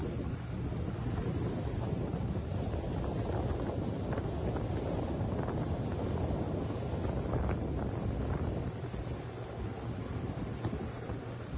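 Wind buffeting the microphone over the rush of water and the steady drone of a motorboat running at speed.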